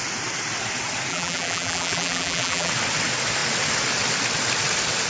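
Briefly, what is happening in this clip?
Small forest brook rushing and splashing over stones: a loud, steady rush of flowing water that swells and eases a little.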